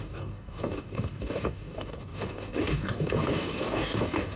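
Hands handling and opening a cardboard toy box with a clear plastic window: irregular scrapes and clicks of cardboard and plastic, more frequent in the second half.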